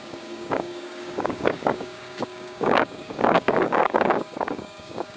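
Microwave oven running with a steady hum while the over-cooked garlic bread inside crackles and pops irregularly, burning and smoking; the crackles come thickest from about two and a half seconds in.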